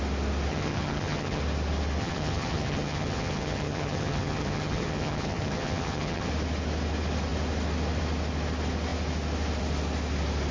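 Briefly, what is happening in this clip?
A large sawmill band saw running steadily and cutting lengthwise through a big log, with a strong low motor hum under the noise of the blade in the wood.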